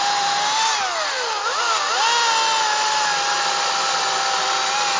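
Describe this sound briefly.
Atlas 80V cordless brushless chainsaw cutting through a log with a steady high electric whine.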